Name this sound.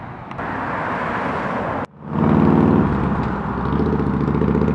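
road vehicle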